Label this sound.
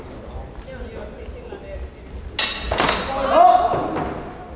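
sword clash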